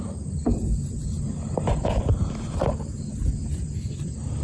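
Three-blade canoe slipjoint pocketknife being worked in the hand, giving a handful of short, sharp clicks and snaps of blades moving against their backsprings, most of them between about one and three seconds in.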